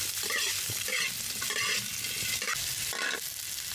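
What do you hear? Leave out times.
Whole spices and sliced vegetables frying in hot oil in a wok, with a metal spatula stirring and scraping the pan.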